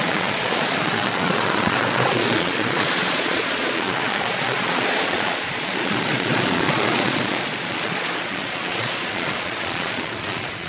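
Steady rush of sea water along the hulls of a sailing catamaran under way, with wind on the microphone. The noise swells and eases a little but stays steady, with no engine or distinct knocks.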